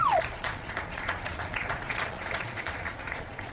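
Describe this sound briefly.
Emergency vehicle siren.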